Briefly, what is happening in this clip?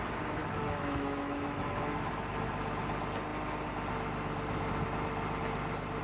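A motor running steadily.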